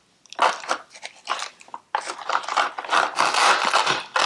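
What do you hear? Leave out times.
Packaging being handled.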